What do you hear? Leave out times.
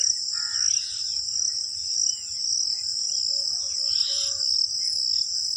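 A continuous high-pitched insect chorus of crickets chirring.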